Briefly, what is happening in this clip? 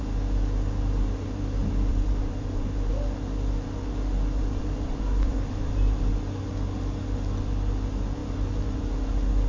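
Steady low hum with a constant hiss, unchanging throughout.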